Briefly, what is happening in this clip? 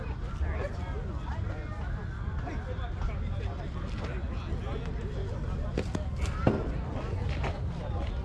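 Indistinct voices of players and onlookers talking and calling out on a baseball field, over a steady low rumble.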